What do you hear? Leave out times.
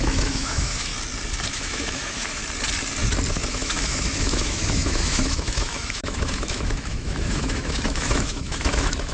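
Mountain bike ridden along a rough dirt trail: steady rushing noise of tyres and wind, with many sharp knocks and rattles from the bike over rocks and roots.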